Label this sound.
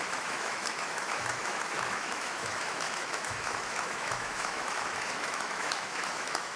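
audience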